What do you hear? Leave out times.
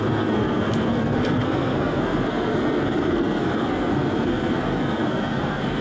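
Steady road and engine noise inside a moving car's cabin, as picked up by a dashcam's built-in microphone.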